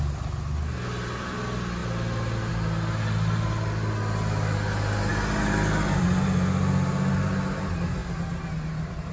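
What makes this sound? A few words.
car engine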